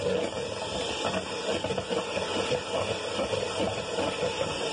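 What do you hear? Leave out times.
Electric hand mixer running steadily, its beaters whisking egg whites into foam in a plastic bowl: the first stage of making royal icing.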